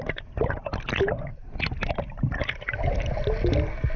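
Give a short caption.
Sea water gurgling and sloshing around a swimmer's camera as it moves at and below the surface, in irregular surges.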